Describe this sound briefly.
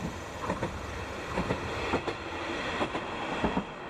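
JR KiHa 47 diesel railcar passing close by. First comes a run of sharp wheel clacks over the rail joints.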